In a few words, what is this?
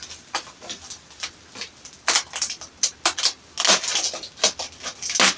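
bubble wrap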